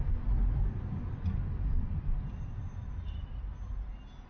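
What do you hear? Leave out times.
Car driving on a road.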